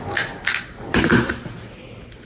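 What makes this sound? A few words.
speed cube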